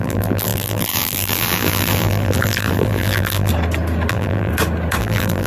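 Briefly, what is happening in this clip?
Plastic being handled.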